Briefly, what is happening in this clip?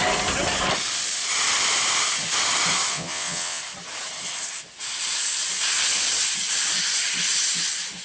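USATC S160 2-8-0 steam locomotive moving slowly with its cylinder drain cocks open, giving a loud, steady hiss of escaping steam.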